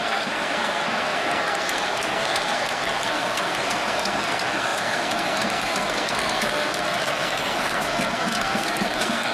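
Football stadium crowd: a steady din of many voices with scattered sharp claps and shouts.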